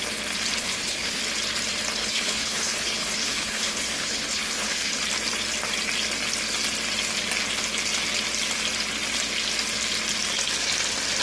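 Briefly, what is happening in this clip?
Chicken breasts frying in olive oil and butter in a pan: a steady sizzle with fine, bubbly crackling.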